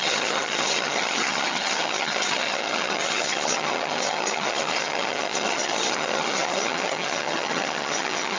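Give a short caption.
Argo Bromo Anggrek express passenger train running through at speed: a loud, steady rush of wheels and carriages on the rails that fades as the last car passes and draws away.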